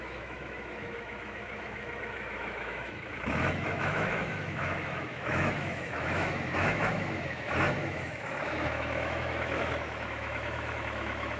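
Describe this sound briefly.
John Deere 5715 tractor's diesel engine running steadily as the tractor is driven and steered.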